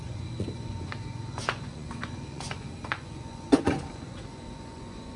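Scattered knocks and clatters of objects being moved and handled while rummaging for a tool, the loudest about three and a half seconds in, over a steady low hum.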